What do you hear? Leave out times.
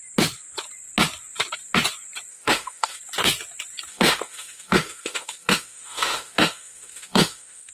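Short, heavy parang (machete) chopping into the green wood of a weed tree's trunk.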